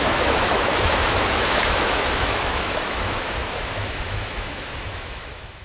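Steady rushing noise of water at a shallow sandy shoreline, with a low wind rumble. It fades out over the last couple of seconds and then cuts off.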